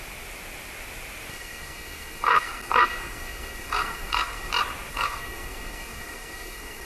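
Common raven calling: two loud calls half a second apart, then four fainter calls in quick succession, over a steady hiss.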